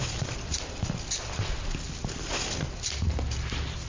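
Irregular sharp clicks and knocks, about two a second, like hard steps, over a low hum. The sharpest click comes about three seconds in.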